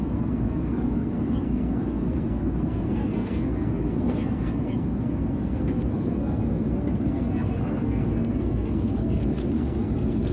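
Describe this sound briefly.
Steady low rushing cabin noise of an Airbus A330 airliner, even in level throughout.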